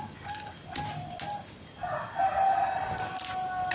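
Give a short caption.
Roosters crowing repeatedly in the background, several drawn-out wavering crows, over a steady high whine.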